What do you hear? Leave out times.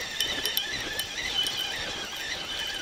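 Steady high-pitched chirring of insects, with faint quick ticking from a fishing reel being wound in on a hooked fish.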